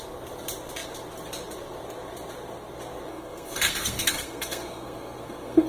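A small dog's claws clicking on a tile floor, a quick patter of clicks about three and a half seconds in with a few lighter clicks before it, and a short squeak near the end.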